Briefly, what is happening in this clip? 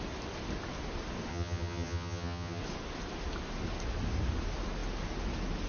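Heavy rain falling steadily.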